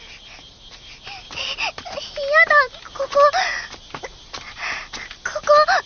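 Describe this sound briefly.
Steady high insect chorus in the background.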